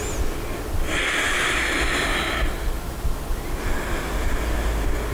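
A woman breathing deeply through a clip-on microphone while holding a yoga squat. There is one strong breath about half a second in, lasting about a second and a half, then a softer, longer breath from about three and a half seconds in.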